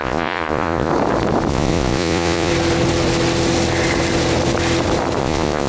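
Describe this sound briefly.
A 1989 Pro Craft pontoon boat's outboard motor running steadily under way, with wind buffeting the microphone and water rushing past.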